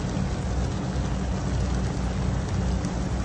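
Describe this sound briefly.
Pork and liver pieces sizzling and bubbling in soy-sauce liquid in a wok: a steady, even sizzle.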